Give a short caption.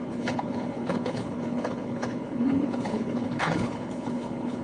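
Vegetable oil poured from a plastic jug into an aluminium pot, a faint pouring sound over a steady low hum.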